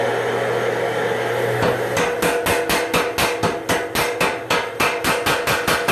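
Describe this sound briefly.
A steady hum.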